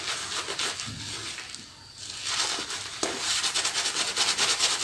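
Shaving brush rubbing and swirling soap lather on a bearded face in quick strokes, a soft bristly scrubbing with a brief lull about one and a half seconds in.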